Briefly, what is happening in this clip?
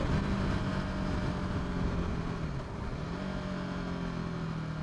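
Motorcycle engine heard from the rider's position, its note climbing and falling again and again as it accelerates and eases off in traffic.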